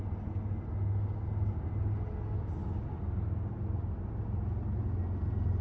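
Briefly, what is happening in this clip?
Boeing 747-400 freighter on final approach with its gear down.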